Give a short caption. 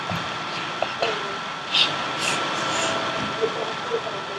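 Small clicks and rustles of hands, a comb and hair elastics working in a toddler's hair while ponytails are tied, with a few brief soft vocal sounds from the child.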